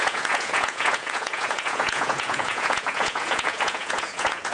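An audience applauding, many hands clapping together steadily.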